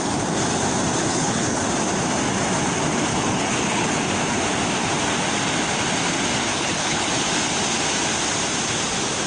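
Sea surf breaking on a sandy beach: a steady rushing wash of waves.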